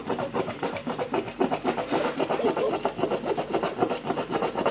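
Plastic mayonnaise squeeze bottle squeezed upside down over a plate, giving a steady rapid crackle as mayonnaise and air are forced out of the nozzle.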